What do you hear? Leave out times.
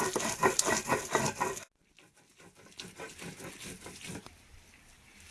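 Stone hand grinder (mano) rubbed back and forth on a stone metate, grinding in fast, even scraping strokes.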